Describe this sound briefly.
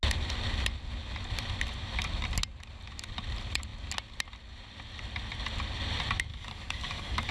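KTM Duke 390's single-cylinder engine idling with a low rumble.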